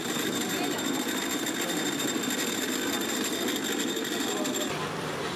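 Electric cotton candy machine running, its spinner head giving a steady rattling motor buzz with a thin high tone over it. The machine sound drops away about four and a half seconds in.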